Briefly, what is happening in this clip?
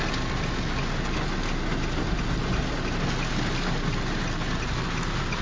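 Steady engine and tyre rumble inside a car driving on a flooded road, with the hiss of heavy rain on the car.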